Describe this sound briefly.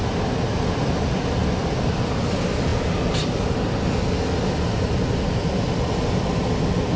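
Blower of a Bryant electric-heat air handler running steadily with its cabinet open, a constant rush of air and motor noise.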